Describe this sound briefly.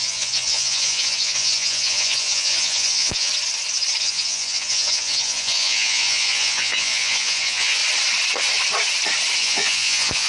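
Garlic and chillies frying in hot oil in a thin metal wok, stirred with a metal spatula that scrapes and clicks against the pan over a steady sizzle.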